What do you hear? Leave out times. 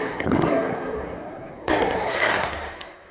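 Consumer aerial fireworks going off.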